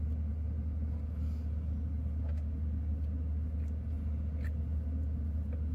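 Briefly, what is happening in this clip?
Steady low rumble at an even level.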